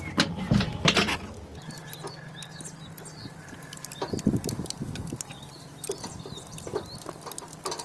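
Lid lifted off a Weber kettle barbecue and beef ribs laid on its metal cooking grate: scattered knocks and clinks of metal, the loudest about half a second in.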